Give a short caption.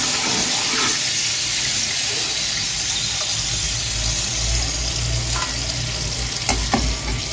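Potato fries deep-frying in hot oil, a steady sizzle, with a few short clinks of a metal slotted spoon against the pan as the fries are lifted out.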